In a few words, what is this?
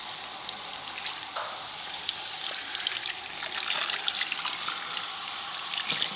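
shower spray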